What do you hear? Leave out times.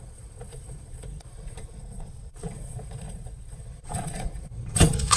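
Hand tools and metal parts clinking and scraping at a Ford Model A's front wheel hub as the wheel is taken off.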